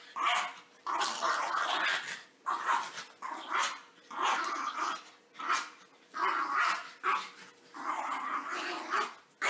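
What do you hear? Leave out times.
Yorkshire terrier puppies growling and barking in rough play as they wrestle and tug at toys.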